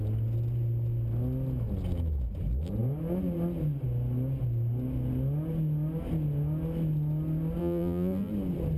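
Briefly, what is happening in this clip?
Group 2 VW Golf GTI rally car engine heard from inside the cabin, its revs rising and falling over and over through gear changes and corners.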